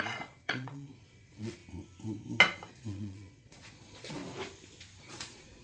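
Ceramic ramekins and plates clinking as they are set down on a steel counter: a few sharp knocks, the loudest right at the start and another about two and a half seconds in.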